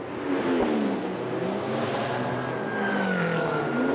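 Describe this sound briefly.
Ferrari Testarossa's flat-12 engine accelerating hard through the gears.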